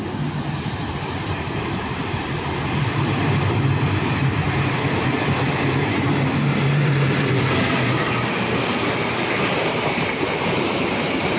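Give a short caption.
Diesel locomotive hauling a parcel train through a station.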